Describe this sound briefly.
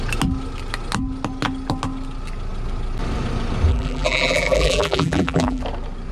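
A car engine idling while the tyre rolls slowly over small plastic dice, crushing them with clusters of sharp cracks and clicks.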